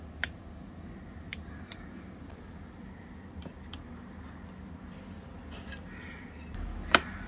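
Scattered light clicks and taps from a tiny steel kadai and utensils being handled, with one sharp metal knock near the end, the loudest sound, as the small pan is set onto the miniature stove.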